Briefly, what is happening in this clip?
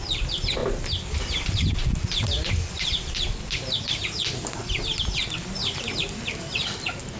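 Birds chirping.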